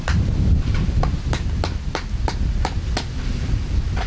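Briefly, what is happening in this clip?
Claw hammer tapping a small metal net weight against a wooden block.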